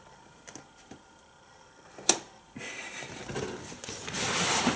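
A single sharp tap a little over two seconds in, then the thin fabric of a pop-up kids' play tent rustling as it is pushed and brushed, growing louder toward the end.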